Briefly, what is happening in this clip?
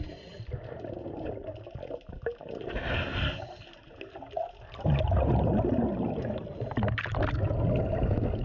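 A diver breathing underwater through a regulator.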